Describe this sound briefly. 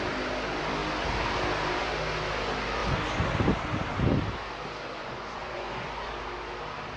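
Steady ventilation fan hum and air noise in a steel ship passageway, with footsteps and a few clicks.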